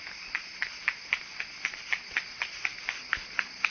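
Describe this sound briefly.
Night chorus of crickets and other insects, steady and high-pitched.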